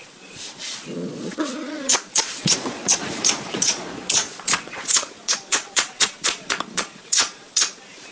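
A person making quick, repeated kissing smacks at a cat: about twenty sharp clicks, roughly three a second at irregular spacing.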